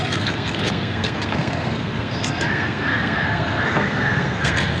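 A kitten mewing in a quick run of short, high cries starting about two and a half seconds in, over a steady background hiss with a few sharp clicks.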